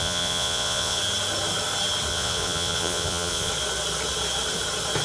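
KitchenAid tilt-head stand mixer's electric motor running steadily, its beater turning through a thin flour, sugar and water batter in the steel bowl, with a faint high whine over a low hum.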